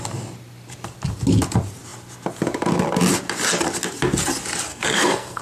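A utility knife slits the packing tape on a cardboard shipping box, then the box flaps are pulled open and handled. It comes as a series of short scrapes and cardboard rustles, the loudest about three and five seconds in.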